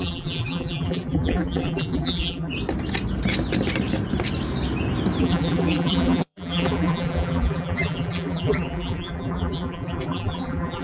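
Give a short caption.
Goslings and ducklings peeping: many short, high cheeps, one over another.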